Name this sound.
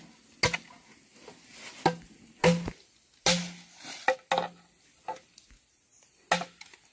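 knife chopping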